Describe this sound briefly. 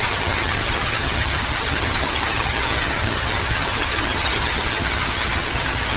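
Mountain stream rushing over rocks in a steady, even wash of water.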